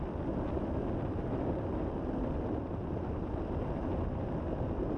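Steady rush of wind on the microphone mixed with the rumble of an electric skateboard's wheels rolling over a paved path.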